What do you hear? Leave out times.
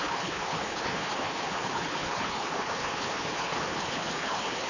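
Heavy thunderstorm downpour: a loud, steady hiss of rain that does not let up.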